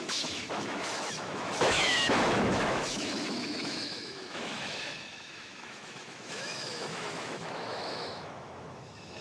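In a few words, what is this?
machine gun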